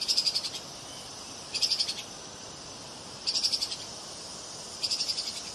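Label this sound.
animal call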